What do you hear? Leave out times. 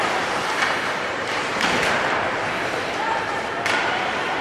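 Ice hockey play in an indoor rink: skates on the ice and a steady rink din.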